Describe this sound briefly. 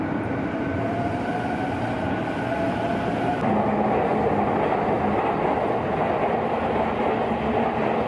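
Electric train running along station tracks.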